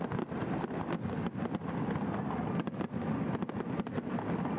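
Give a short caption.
Aerial fireworks display: shells bursting one after another in a loud, rapid string of sharp bangs over a constant din.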